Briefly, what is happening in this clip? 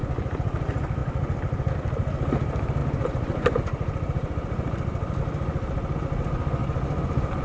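Suzuki Gixxer SF 155 motorcycle's single-cylinder engine running steadily at low speed.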